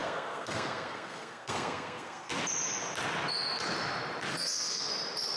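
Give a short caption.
Basketball being dribbled on a hardwood gym floor, each bounce echoing in the large hall.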